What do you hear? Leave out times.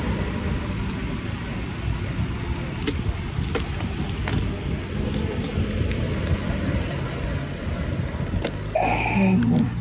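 Wind rushing over the microphone of a moving bicycle, with road traffic passing alongside.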